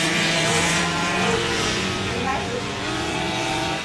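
Several small youth motorcycles running together in a grasstrack race, a steady layered engine sound that slowly shifts in pitch and eases off a little as the bikes move away.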